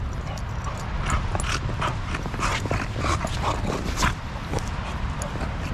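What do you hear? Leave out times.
A shar pei puppy playing in snow close to the microphone: many short, irregular crunches and dog noises as it digs and noses through the snow, over a steady low rumble of wind on the microphone.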